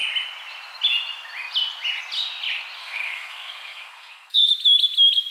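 Birdsong: a string of short, falling chirps over a faint hiss. About 4.3 s in it changes abruptly to a louder, rapid trill of repeated notes.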